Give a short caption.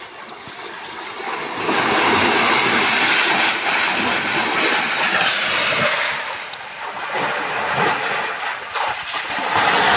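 Muddy stream water rushing and splashing around a wading elephant.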